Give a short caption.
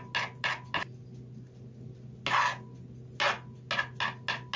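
Kitchen knife cutting boiled eggs into strips.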